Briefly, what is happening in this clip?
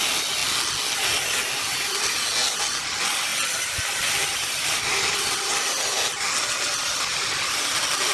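Electric angle grinder grinding and sanding the wooden foot of a vase: a steady, noisy hiss of abrasive against wood.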